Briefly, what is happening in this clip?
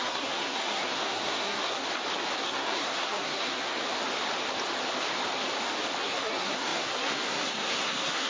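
Small rocky forest stream running over stones and down a little cascade: a steady, unbroken rush of water.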